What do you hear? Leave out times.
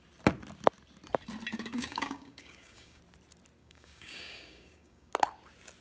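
A few sharp clicks and knocks of a small plastic slime container being handled and opened, with a short soft hiss between them.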